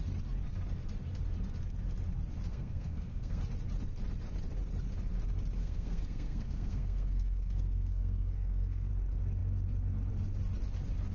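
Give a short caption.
Karosa C934E city bus driving, heard from inside the passenger cabin: a steady low drone of its diesel engine and road noise, with light rattles throughout.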